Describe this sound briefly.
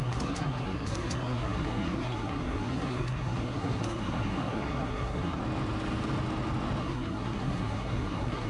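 Steady engine and road noise heard from inside a car driving on a highway.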